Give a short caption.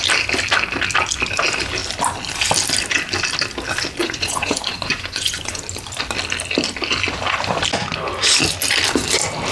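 Two people slurping and chewing sauced stir-fried instant noodles (Chapagetti black-bean noodles and Buldak spicy noodles), a steady run of wet slurps and small mouth smacks.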